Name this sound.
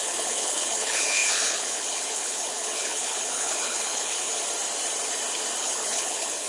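circular saw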